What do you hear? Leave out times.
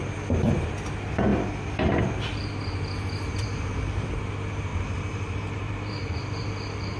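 Cricket chirping in short repeated trills over a faint steady background.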